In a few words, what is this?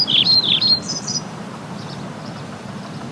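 bird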